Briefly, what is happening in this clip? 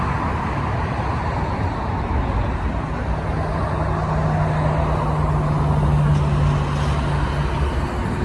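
Steady roar of jet engines and road traffic around the airport.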